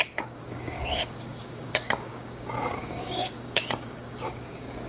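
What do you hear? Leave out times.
Steel knife blade drawn across a natural serpentine sharpening stone in a series of short, irregular scraping strokes: final honing of the edge.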